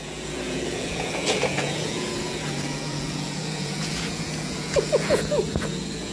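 Roborock S6 robot vacuum running with a steady motor hum, rising in level at the start and holding, with a few light clicks. A few short high squeaks stand out about four and a half seconds in.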